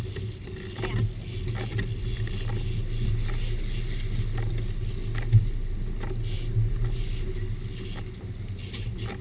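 A sport-fishing boat's engine running steadily, with scattered light clicks and one sharp knock about five and a half seconds in.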